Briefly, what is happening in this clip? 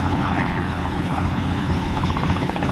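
Robinson R44 Clipper II helicopter, with its six-cylinder Lycoming IO-540 engine, flying by: a steady rotor and engine drone that gets louder as it comes in low.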